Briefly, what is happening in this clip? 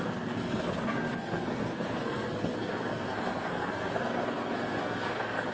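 Yulong TR-A80130 wood chipper running at full operation, a loud, steady mechanical din without pauses.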